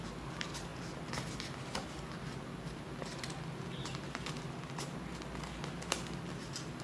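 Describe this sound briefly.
Sheet of printer paper being folded and creased by hand: faint, irregular crinkling and rustling with a few sharper clicks.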